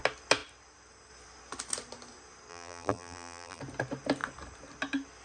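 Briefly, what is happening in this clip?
Irregular light clicks and knocks of the aluminium magneto cover of a Modenas Kriss 2 motorcycle engine being rocked and pulled off the crankcase by hand.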